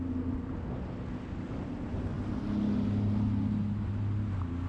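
Sea-Doo Fish Pro personal watercraft running at speed: a steady 155 hp engine hum, with water rushing past the hull and wind buffeting the microphone. The engine note eases slightly, then picks up again about halfway through.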